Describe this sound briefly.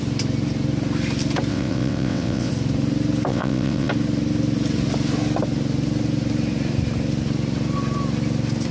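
A motor runs steadily with an even low hum.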